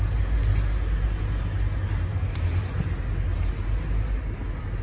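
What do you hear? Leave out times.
A steady low rumble throughout, with faint scrapes and clicks of a utility knife slitting the plastic wrap and seals on a cardboard tablet box.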